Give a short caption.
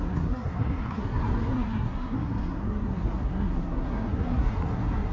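City street traffic: cars rolling slowly through an intersection, a steady mix of engine rumble and tyre noise.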